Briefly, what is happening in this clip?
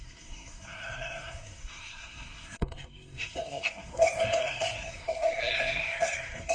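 A flock of sheep bleating, several wavering calls overlapping one another.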